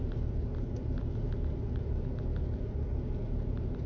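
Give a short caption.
Steady low rumble of a car idling, heard from inside the cabin, with faint scattered ticks.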